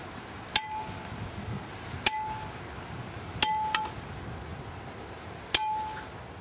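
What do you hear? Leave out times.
A metal ground stake being driven in with a swung metal tool.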